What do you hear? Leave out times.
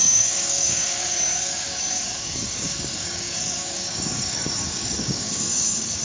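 CopterX 450 electric RC helicopter in flight, its motor and rotors making a steady high-pitched whine.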